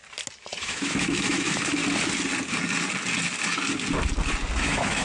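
Loose wood shavings (hamster bedding) pouring from a cardboard carton into a plastic bucket, a continuous dry rustle, with a few low thumps a little after three and a half seconds in.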